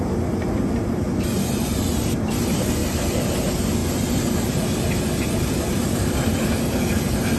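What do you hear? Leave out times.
Aerosol cleaner hissing in long sprays onto a diesel fuel tank sending unit, flushing out metal debris from a failed CP4 high-pressure pump.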